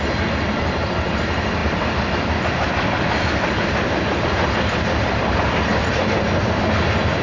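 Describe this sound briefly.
A long freight train's cars, mostly tank cars, rolling steadily past on the rails: a continuous sound of wheels on track.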